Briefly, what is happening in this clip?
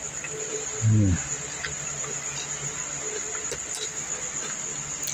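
Steady high-pitched trill of a cricket in the background.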